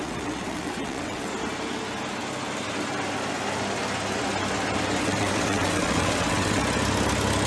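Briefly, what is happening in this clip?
Farmall Super A tractor's four-cylinder petrol engine idling steadily after a cold start.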